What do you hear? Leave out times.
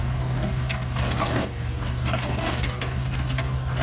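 Komatsu PC15 mini excavator's diesel engine running steadily, with frequent clanks, knocks and scraping from the digging work.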